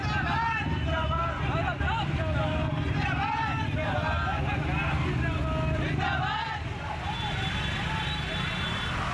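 A crowd's overlapping voices, shouting and talking, over a steady low rumble of motorcycle engines.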